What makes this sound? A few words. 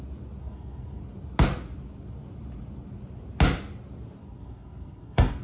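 sword strike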